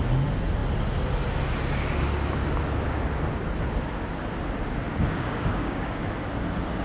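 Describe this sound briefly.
City street traffic: a steady road rumble of cars going by.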